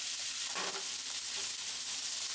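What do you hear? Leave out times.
Pork belly and sliced onion sizzling steadily in a frying pan, with a few short knocks and scrapes as wooden chopsticks stir them against the pan.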